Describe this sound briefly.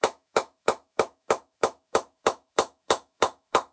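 A wooden mallet knocking in a new Robinsons Sensation cricket bat.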